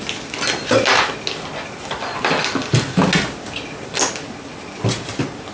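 Burmese kittens scrambling over a hard-shell school backpack: irregular scratches, rustles and light knocks of paws and claws on the backpack's shell and fabric, the loudest bump about half a second in.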